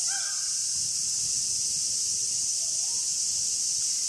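A crow cawing once, with a fainter call near the end, over a steady high-pitched insect drone of summer cicadas.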